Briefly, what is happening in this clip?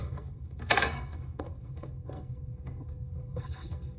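Small scissors snipping at the wrapping of a cardboard box.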